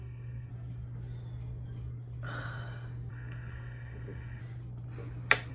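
Steady low hum under a quiet room, with a person breathing: a short audible breath a little under halfway through, then a fainter, longer one. Near the end there is a single sharp click, the loudest sound.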